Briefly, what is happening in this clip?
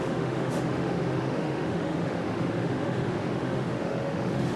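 Steady engine and road noise inside a moving bus's cabin, with a constant hum running through it and a few faint clicks of rattling.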